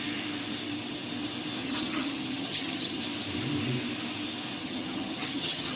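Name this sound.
running water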